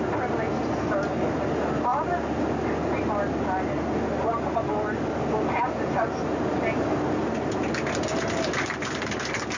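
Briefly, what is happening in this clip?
Indistinct speech over the cabin public-address system above the steady drone of a Boeing 737-800 cabin in flight.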